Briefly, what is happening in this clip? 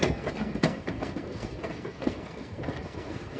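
Vintage passenger coaches rolling slowly past, their steel wheels clicking irregularly over rail joints above a steady rumble.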